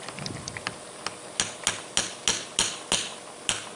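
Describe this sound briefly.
Metal surgical mallet tapping the inserter handle of a knotless BioComposite SwiveLock anchor, driving the anchor into the humerus for the lateral row of a rotator cuff repair.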